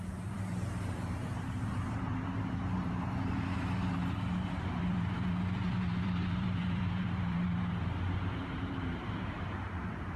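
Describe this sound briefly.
Motor vehicle engine rumble.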